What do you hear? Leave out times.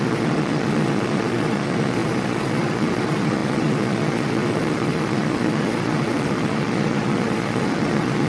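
Cessna 172's engine and propeller drone heard inside the cabin in cruise, steady and loud.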